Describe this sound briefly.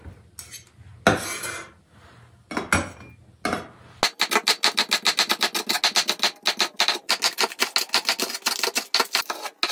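Black cleaver-style kitchen knife chopping on a wooden cutting board: runs of sharp, quick knife strikes as garlic cloves are sliced thin.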